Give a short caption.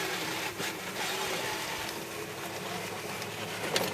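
Battery-powered 12V Kid Trax Mini Cooper ride-on car driving on pavement: a wavering electric-motor whine over a steady rumble of hard plastic wheels.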